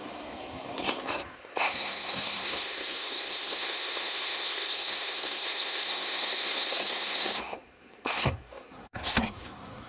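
700 W fiber laser welder with wire feed and nitrogen shielding gas welding 3 mm mild steel: a steady, loud hiss that starts abruptly about one and a half seconds in and cuts off about six seconds later. A few sharp clicks come just before it and twice after it.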